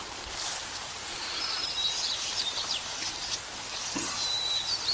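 Small birds chirping in short, high-pitched calls, a few at a time, over steady outdoor background noise, with one soft thump about four seconds in.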